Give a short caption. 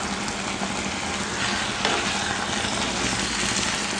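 Chicken pieces in masala sizzle in a nonstick kadai while a spatula stirs them.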